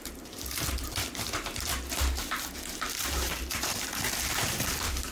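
Plastic bubble mailer crinkling and rustling as it is handled, a dense run of irregular crackles.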